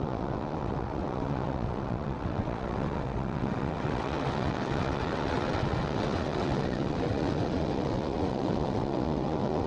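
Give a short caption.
Steady wind and breaking ocean surf, with wind buffeting the microphone.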